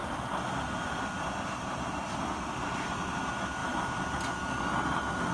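Blower-fed gas burner running on a low blue flame during a test fire: the steady rushing whir of its electric blower and the burning gas, with a thin steady whine above it.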